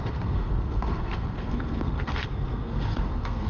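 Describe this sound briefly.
Tennis rally on a clay court: sharp pops of racket strings hitting the ball and of the ball bouncing, several times.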